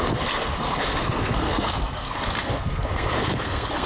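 Wind buffeting the microphone, with river water lapping and sloshing close to it in irregular splashes.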